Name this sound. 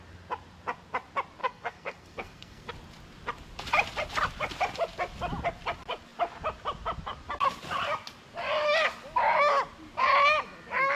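chicken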